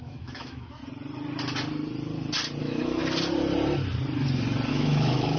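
A motor vehicle's engine running and growing steadily louder, with a few short scraping sounds over it.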